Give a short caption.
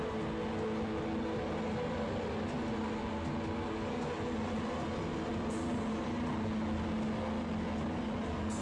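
A live drone and noise-rock band playing loud: heavily distorted guitars and bass hold a droning chord.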